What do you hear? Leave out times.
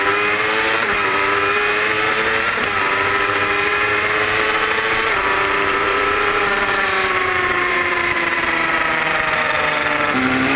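Kawasaki ZX-6R 636's inline-four engine at full throttle in a roll race, revving up through the gears with a quick dip in pitch at each upshift, over heavy wind noise.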